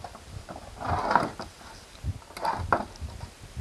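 Separated outboard powerhead casting handled and turned over on a workbench: a few short metal scrapes and clunks.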